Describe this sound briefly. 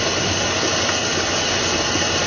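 Steady, even hiss with a few faint steady tones in it, unchanging throughout; no separate sounds stand out.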